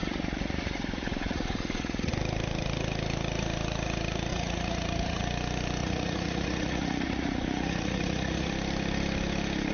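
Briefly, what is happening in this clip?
Phatmoto Rover's 79cc four-stroke single-cylinder engine running under way on the motorized bicycle, its note shifting now and then with the throttle.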